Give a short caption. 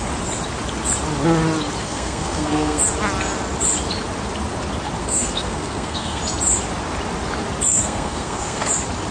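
Lakeside nature ambience: a steady soft hiss of water and air.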